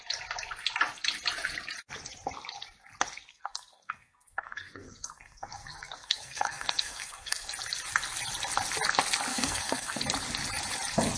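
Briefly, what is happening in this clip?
Eggs frying in hot fat in a frying pan: a steady sizzle full of small crackles and spits.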